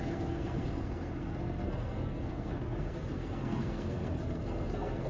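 Steady low rumble aboard a small fishing boat at sea.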